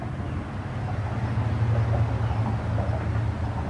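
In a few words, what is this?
hum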